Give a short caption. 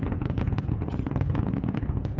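Fireworks display: aerial shells bursting in a dense, continuous stream of overlapping bangs and crackles, over a steady low rumble.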